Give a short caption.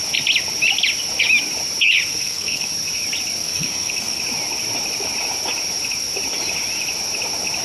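Outdoor bush ambience of wild birds calling.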